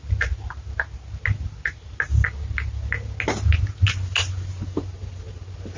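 A run of light, sharp clicks, about three a second, with the loudest couple near four seconds in, then tailing off.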